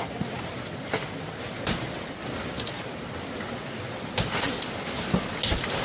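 Leafy storm-fallen branches being pulled and dragged: twigs snapping and leaves rustling, with about half a dozen sharp cracks, the loudest about five and a half seconds in.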